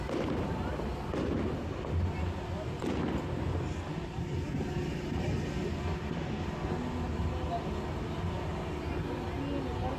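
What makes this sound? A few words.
firecracker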